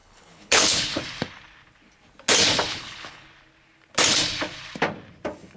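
Three gunshots about a second and three-quarters apart, each ringing out and dying away over about a second, fired from inside an enclosed hunting blind, with two smaller sharp knocks near the end.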